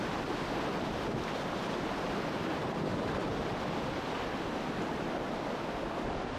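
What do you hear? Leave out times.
Rushing river whitewater, a steady loud wash of moving water.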